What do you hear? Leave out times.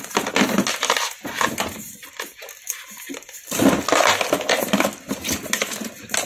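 Thin plastic packaging crinkling and rustling as toy doctor-kit pieces in a clear bag are handled, with hard plastic toy parts knocking against a plastic case now and then.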